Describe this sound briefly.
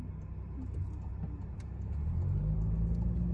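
Inside a moving car.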